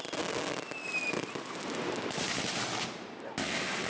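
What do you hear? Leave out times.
Fireworks display: rapid bangs and crackling throughout.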